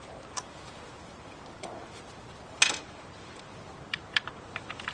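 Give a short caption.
Scattered sharp metal clicks and clinks of hand tools on engine parts.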